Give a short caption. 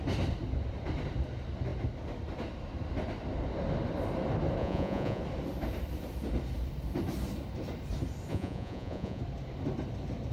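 Chuo-Sobu Line local commuter train running along the line, heard from inside the car: a continuous rolling rumble with repeated wheel clicks over rail joints.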